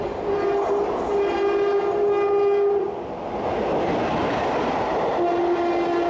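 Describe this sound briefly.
WAP-4 electric locomotive's horn sounding one long blast.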